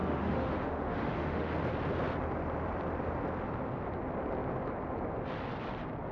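Steady wind rush buffeting the microphone of a moving motorbike, with a low engine hum beneath it.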